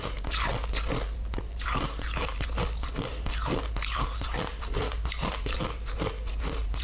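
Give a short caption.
Shaved ice being bitten and chewed, crunched close to a clip-on microphone: a dense, continuous run of crisp crackles and crunches.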